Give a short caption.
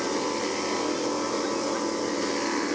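Racing powerboat engines running at speed out on the bay, heard as a loud, steady drone of several pitches.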